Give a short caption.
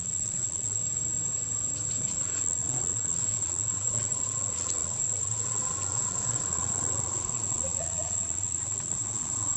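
A steady, high-pitched insect drone over a low, steady rumble.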